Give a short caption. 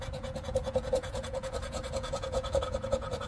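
Metal scratcher coin scraping the coating off a lottery scratch-off ticket in quick, rapid strokes.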